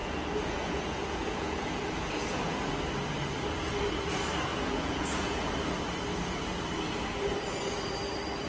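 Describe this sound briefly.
FGC metro train running in an underground station.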